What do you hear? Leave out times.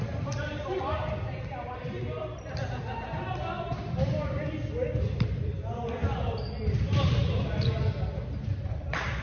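Volleyballs being hit and bouncing on a hardwood gym floor, with sharp hits scattered throughout and echoing in a large hall, over players' voices calling out.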